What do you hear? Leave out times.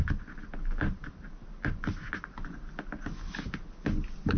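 Fingers pressing and working flexible caravan window trim into the frame's channel, giving scattered small clicks and knocks.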